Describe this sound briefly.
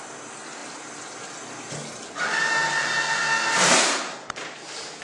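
Water running steadily from a restroom tap.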